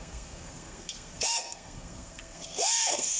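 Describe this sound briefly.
Pneumatic wrench on a red air hose run in short bursts while undoing bolts on a Toyota 2GR V6 engine being torn down. Each burst rises quickly to a steady high whine with a hiss and cuts off.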